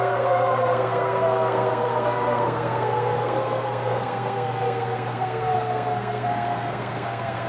Civil Defense Tornado Sirens and Dogs Howl
Birds are chirping and a light breeze blows. Church bells can be faintly heard in the background. Then, starting with a low moan and rising to a high-wail, the civil defense (or tornado warning or air-raid or tsunami warning) sirens sound as the horn rotates and creates a doppler effect. The dogs in the neighborhood begin to howl and bark along. Sirens continue for several minutes until everything returns to normal.
air-raid, bark, civil-defense, defense, disaster, dog, emergency, howl, raid, signal, tornado, tsunami